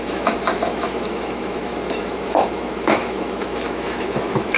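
Grated Parmesan shaker being shaken and tapped over a plate of ravioli: scattered light taps and clicks, with two sharper knocks in the middle and a short scraping rush near the end.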